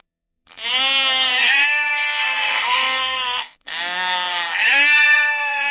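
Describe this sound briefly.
Livestock bleating: a run of about seven wavering, drawn-out calls in three groups with short pauses between, starting and stopping abruptly.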